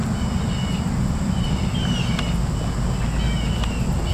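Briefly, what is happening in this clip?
Small birds chirping over and over in short falling notes, over a steady low rumble.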